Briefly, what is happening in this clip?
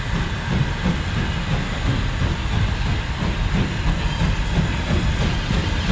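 LMS Ivatt Class 2MT 2-6-2 tank locomotive working a train of wagons, its exhaust beating rhythmically with steam hiss and the rumble of wheels on rail.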